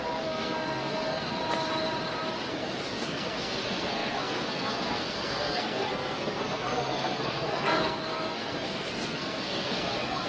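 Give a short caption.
Steady, dense city street noise of traffic and crowd voices, with a few faint brief horn-like tones.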